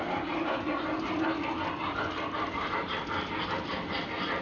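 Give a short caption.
Tinplate toy trains running on three-rail metal track: a steady metallic rumble and rattle, dense with rapid clicking of wheels over the rail joints.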